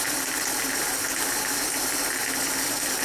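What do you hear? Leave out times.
Shavette straight razor with a pre-cut half blade scraping through lathered stubble: faint crackling strokes over a steady hiss.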